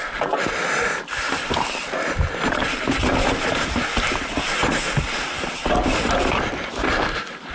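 Mountain bike riding down a rocky dirt trail: tyres crunching over dirt and stones, with irregular knocks and rattles from the bike, busiest in the middle.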